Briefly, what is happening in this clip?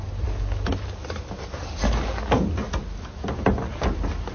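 Irregular knocks, taps and scrapes of a polycarbonate double-wall roof panel being handled and slid into the grooves of wooden greenhouse rafters, over a low rumble.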